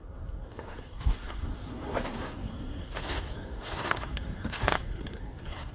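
Footsteps on dry leaf litter in woodland, irregular steps with the rustle of leaves underfoot.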